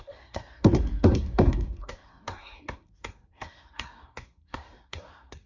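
Rapid, repeated knocking and banging on a closed interior door, about two to three blows a second, heaviest about half a second in.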